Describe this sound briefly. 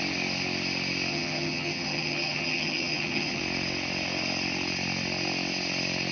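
Cessna 208 Caravan's PT6A turboprop engine running steadily on the ground: a low, even propeller drone with a steady high turbine whine above it.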